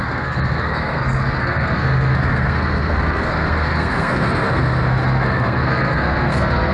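Steady road-traffic noise inside a road tunnel, with a low engine hum that swells and fades as vehicles pass.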